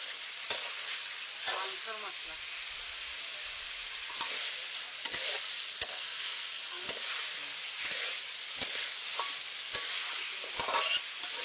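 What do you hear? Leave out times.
Beef curry frying in a large metal karahi: a steady sizzle, broken by sharp irregular knocks and scrapes of a metal spatula against the pot as the meat and spice pastes are stirred.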